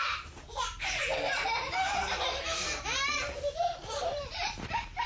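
Young children laughing and vocalizing while they play, loudest at the very start, with a quick run of laughs about three seconds in.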